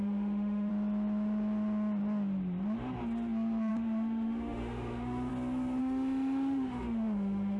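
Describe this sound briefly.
Honda DC2 Integra's high-compression B18C2 four-cylinder with a B16A2 head, TODA cams and a Skunk2 intake, heard from inside the cabin pulling hard at high revs. Its note holds steady for long spells and dips and steps back up several times as the driver works through the corners.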